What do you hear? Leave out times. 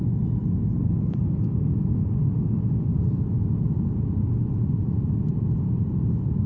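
Steady low cabin noise of a jet airliner in flight on its descent to land: engine and airflow rumble heard from inside the cabin at a window seat.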